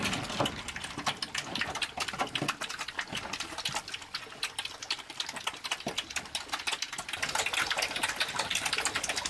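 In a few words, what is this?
pigs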